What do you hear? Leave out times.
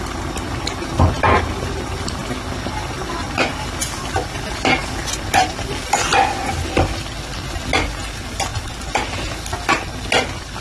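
A metal spoon stirring and scraping a pan of semolina cooking in milk and sugar, with repeated clinks and knocks of the spoon against the pan.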